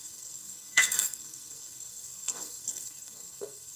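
A spatula scraping against a nonstick wok as dry stir-fried bitter gourd with groundnut powder is stirred: one sharp scrape about a second in, then a few lighter ones, over a faint sizzle.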